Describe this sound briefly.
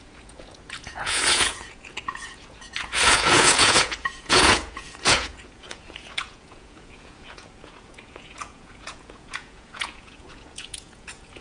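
Ramen noodles and seaweed slurped from a spoon in several long, noisy pulls.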